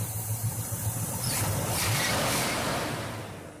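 Pontiac GTO's carbureted V8 running at a steady idle, then revved up about one and a half seconds in and easing back down near the end.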